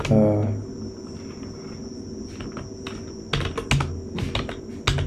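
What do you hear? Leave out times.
Computer keyboard typing.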